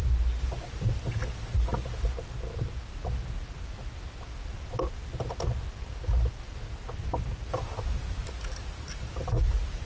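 Low, steady rumble of water and wind around a fishing kayak at sea, with a few sharp knocks and small clicks of gear being handled against the plastic hull.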